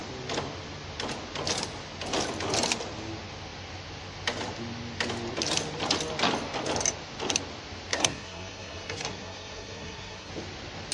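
Automatic tea bag packing machine running: a steady mechanical hum with sharp metallic clicks and clacks from its rotating heads and linkages, about one or two a second, growing sparser near the end.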